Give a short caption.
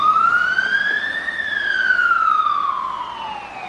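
Scania P360 fire engine's diesel engine running as it pulls out.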